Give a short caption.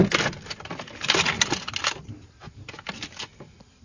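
Plastic water bottles crinkling and knocking together as they are shifted around in a fridge's wire basket.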